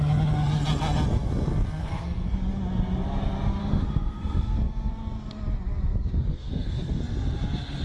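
Racing go-kart engines buzzing around the track, their pitch rising and falling as the karts come off and on the throttle.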